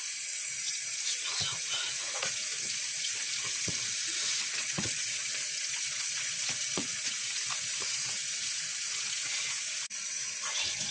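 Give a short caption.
Kitchen faucet running steadily into a tub of sudsy water in a stainless steel sink, with occasional short splashes and clicks as a sponge is worked in the water.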